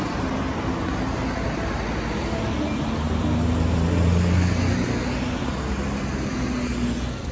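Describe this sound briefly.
City street traffic: a steady noise of cars passing.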